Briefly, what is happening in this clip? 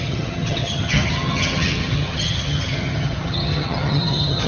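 A ball game in a gymnasium, echoing in the large hall: a ball bouncing on the court with repeated knocks, high shoe squeaks.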